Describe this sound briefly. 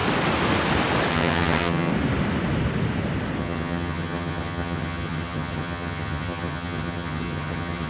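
Shallow stream rushing steadily over rocks, a loud, even water noise.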